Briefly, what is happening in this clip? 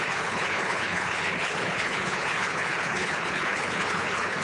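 Audience applauding, a dense, steady clapping that holds at one level throughout.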